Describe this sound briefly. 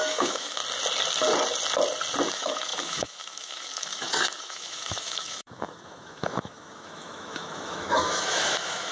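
Sliced onions, peas and green chillies sizzling in hot ghee and oil in an aluminium pressure cooker, stirred with a steel ladle that clinks and scrapes against the pot. The sizzle breaks off briefly a couple of times.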